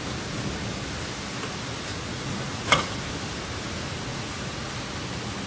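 Heavy downpour of a thunderstorm falling steadily, with one sharp click about halfway through.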